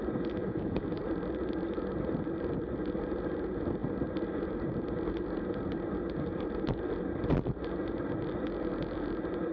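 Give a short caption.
Steady rush of wind buffeting the microphone of a camera on a road bike at about 40 km/h, mixed with tyre and road noise.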